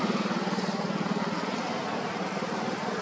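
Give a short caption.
Steady engine noise from a motor vehicle.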